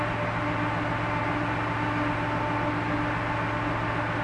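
Ship's engine and machinery droning steadily, a low hum with a few steady higher tones under an even hiss.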